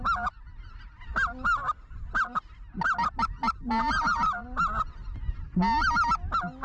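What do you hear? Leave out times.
Specklebelly (greater white-fronted goose) calling: a near-continuous run of short, high yelps and cackles, broken by a few brief pauses.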